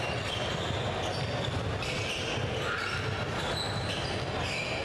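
Basketball game sounds on a hardwood gym court: the ball being dribbled and sneakers squeaking in short high chirps, over a steady hall noise.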